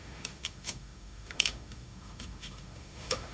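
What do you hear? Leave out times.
Scattered light clicks and taps of a small screwdriver and fingers on a pocket calculator's plastic case and circuit board as a screw is worked into place.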